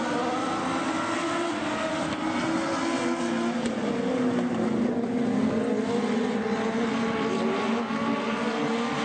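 A pack of Legends race cars, with Yamaha four-cylinder motorcycle engines, racing on a dirt oval: several engines at high revs overlapping, their pitches rising and falling as the cars accelerate and lift around the track.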